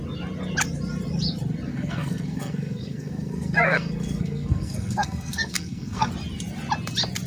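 Francolin (teetar) giving soft, short calls: one falling call near the middle, then a few brief chirps toward the end, over a steady low hum and faint rustling clicks.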